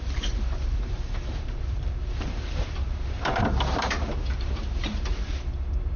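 Fabric rustling with a few sharp clicks and knocks about three and a half seconds in as a coat is pulled on beside a door, over a steady low hum.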